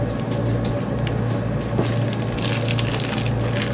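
Plastic piping bag crinkling as it is squeezed to pipe strawberry whipped-cream filling, soft crackles and clicks that thicken about two and a half seconds in, over a steady low hum.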